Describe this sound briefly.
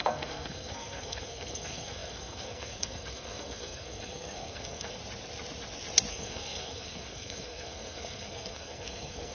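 Pork ribs and sausages sizzling and crackling on a charcoal grill.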